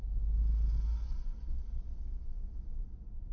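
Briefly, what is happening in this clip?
Car interior road noise while driving at highway speed: a steady low rumble of engine and tyres.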